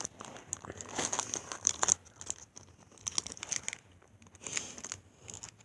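Foil wrapper of a Pokémon Sun & Moon booster pack crinkling in irregular bursts as fingers work at it to open it.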